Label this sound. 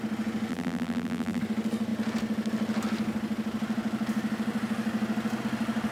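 vehicle engine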